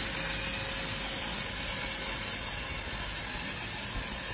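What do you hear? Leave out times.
CNC plasma cutter arc hissing steadily as it cuts steel box-section tube.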